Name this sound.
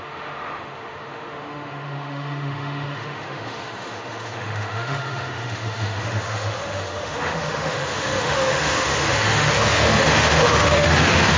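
racing truck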